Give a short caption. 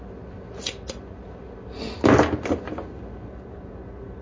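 Sharp clicks and knocks of small hand tools working on a circuit board.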